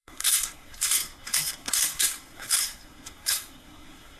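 A run of about a dozen sharp, irregular mechanical clicks over three seconds: the five-digit impression counter on a Chandler & Price letterpress being reset to zero by hand, ready for a print run.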